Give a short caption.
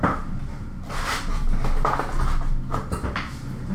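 Hands handling trading cards and their packaging on a counter: a string of short rustles and clicks.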